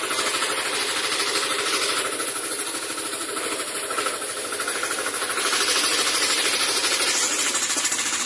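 A Yanmar engine running steadily with a rapid, even beat as it drives a 3 kVA generator head.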